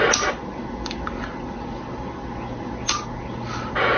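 Two sharp, single clicks about three seconds apart over a steady low hum: the controls or relay of a Stryker SR 955 radio being switched.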